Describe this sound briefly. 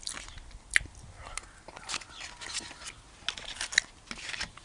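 Close-up chewing and mouth noises of a person eating a forkful of saucy Mexican takeout food.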